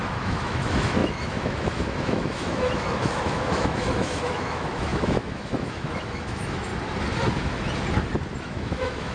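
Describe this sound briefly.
Freight train covered hopper cars rolling past close by: a steady rumble of steel wheels on the rails, with irregular clicks and clacks and brief squeaks.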